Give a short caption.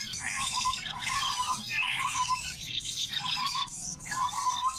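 Dense chorus of songbirds, a cucak kopi lure call mixed with small birds, all calling over one another.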